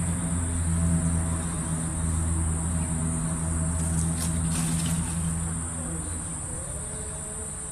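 Steady, high-pitched drone of insects, with a low steady hum that fades out about five and a half seconds in.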